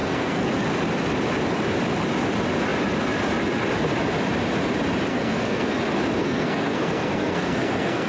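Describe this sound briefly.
Freight train cars, covered hoppers and tank cars, rolling past close by.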